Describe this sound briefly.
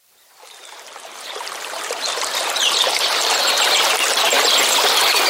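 Nature ambience fading in from silence: a steady wash of flowing water with faint bird chirps, growing gradually louder.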